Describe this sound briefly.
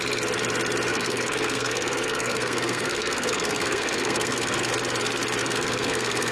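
Film projector running: a steady, fast, even mechanical clatter.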